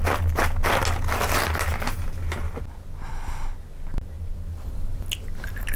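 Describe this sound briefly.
Close-up crunching and chewing of roasted almonds eaten with spoonfuls of ice cream: a run of many quick crisp cracks as the nuts are bitten.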